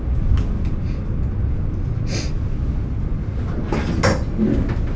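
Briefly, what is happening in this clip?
Room noise: a low, steady rumble with scattered small clicks and knocks.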